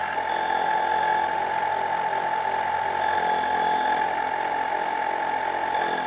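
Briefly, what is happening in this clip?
Homemade CNC surface grinder making a grinding pass: the wheel spindle runs with a steady whine while the wheel skims a metal block.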